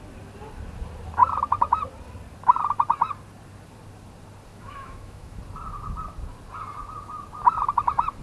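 Zebra dove cooing: three bursts of quick staccato coo notes, about one and a half seconds in, two and a half seconds in and near the end, with softer, longer coos in between.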